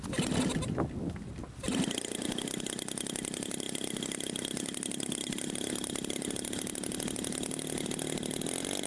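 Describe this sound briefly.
RCGF 52 cc two-stroke twin-cylinder model aircraft engine starting on a hand-flipped propeller.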